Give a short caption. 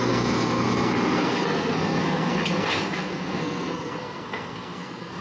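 JCB 3DX backhoe loader's diesel engine working under load, its revs dipping and climbing back several times.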